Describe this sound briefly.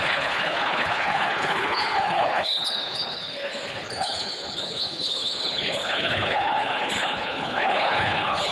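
Basketball game in a large gym: the ball dribbling and bouncing on the hardwood court, mixed with untranscribed background voices of players and spectators, all echoing in the hall.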